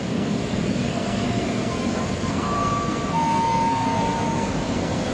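Steady vehicle rumble, with a few faint held tones above it that change pitch every second or two.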